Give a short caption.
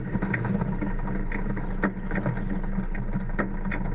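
Micro sprint's racing engine idling steadily, heard from the onboard camera close to the engine, with a rapid scatter of mechanical clicks and rattles over the low hum.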